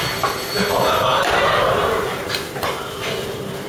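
Small spoon stirring cake batter in a ceramic mug, with a few light clinks against the mug, the sharpest about one and a half seconds in.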